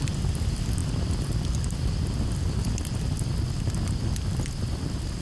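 Campfire burning, with scattered sharp crackles and pops over a steady low rumble; one pop about four and a half seconds in is louder than the rest.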